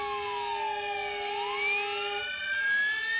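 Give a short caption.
Several fire engine sirens sounding together.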